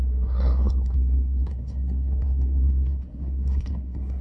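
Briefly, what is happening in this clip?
Shih Tzu licking and mouthing close to the microphone: small wet clicks and smacks over a steady low hum.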